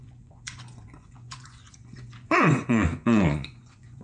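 A man chewing a mouthful of scallop with faint wet clicks of the mouth, then, about two and a half seconds in, three loud hums of enjoyment, each falling in pitch.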